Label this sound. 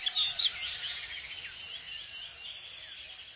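bird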